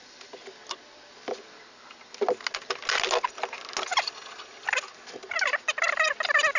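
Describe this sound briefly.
Screws and a screwdriver clinking and rattling against the steel cabinet of a 1960s battery charger. A few faint clicks come first.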